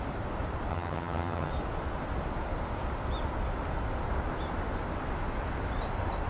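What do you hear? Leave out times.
Insects chirping in runs of rapid, evenly spaced pulses, with a few short faint bird chirps, over a steady low background rumble.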